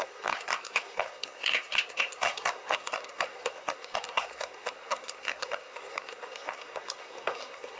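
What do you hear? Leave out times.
Dry clay bar being bitten and chewed close to the microphone: rapid runs of crisp cracks and crunches in bursts.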